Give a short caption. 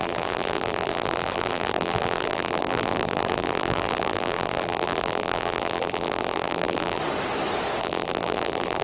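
Steady rushing of a shallow, fast river running in white riffles over rocks.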